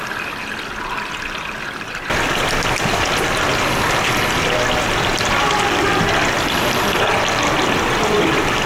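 Steady rushing of running water, jumping louder about two seconds in, with faint chatter of voices behind it from midway on.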